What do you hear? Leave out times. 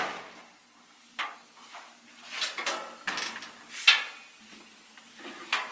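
Top-loading washing machine being handled: a series of knocks and clunks from its lid and drum.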